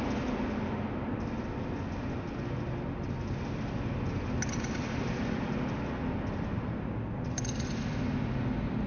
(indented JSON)
{
  "title": "Teufelsberg, improvisational session in the sphere 1",
  "date": "2010-02-04 13:29:00",
  "description": "open improvisation session at Teufelsberg on a fine winter day with Patrick, Natasha, Dusan, Luisa and John",
  "latitude": "52.50",
  "longitude": "13.24",
  "altitude": "113",
  "timezone": "Europe/Tallinn"
}